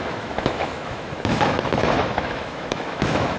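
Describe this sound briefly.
Fireworks display: aerial shells bursting one after another in a dense, unbroken barrage of sharp bangs over constant crackling.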